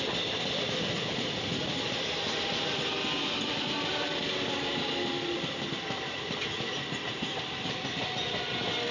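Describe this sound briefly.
ICF Medha three-phase electric multiple unit local train approaching and passing close by at speed: wheels clattering over the rail joints.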